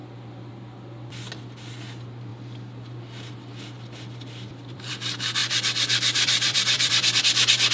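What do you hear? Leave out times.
Blue sandpaper rubbed back and forth by hand in quick strokes over a varnished, cosmoline-soaked catalpa wood SKS rifle stock.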